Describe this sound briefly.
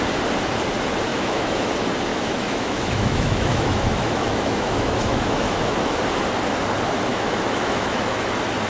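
Heavy storm surf breaking on a beach, a steady wash of noise.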